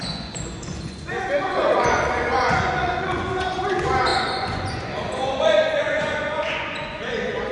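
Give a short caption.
Indistinct voices of players and spectators echoing in a large gymnasium, with a basketball bouncing on the hardwood court as it is dribbled.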